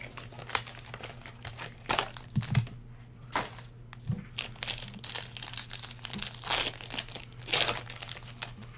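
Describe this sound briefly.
A cardboard trading-card hobby box and its packaging being torn open by hand: a run of tearing, crinkling and clicking handling noises, over a steady low hum.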